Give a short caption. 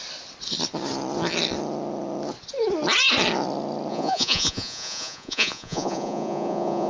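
A cat and a dog wrestling.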